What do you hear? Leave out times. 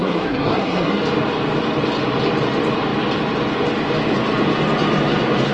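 CNC lathe running with flood coolant pouring and splashing over a spinning metal bar as a turret tool cuts it: a loud, steady mix of machine noise and splashing liquid.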